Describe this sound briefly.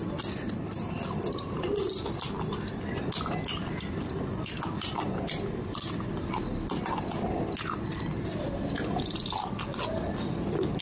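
A person chewing a mouthful of rice and spicy chicken curry, eaten by hand, with many sharp mouth clicks at irregular intervals.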